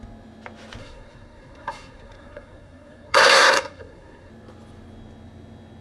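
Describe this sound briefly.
Portable 12-volt air compressor feeding air through its hose into the water-softener tank's air valve, heard as two short loud bursts of rushing noise.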